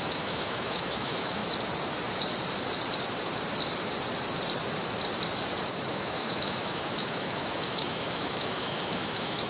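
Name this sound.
insect chorus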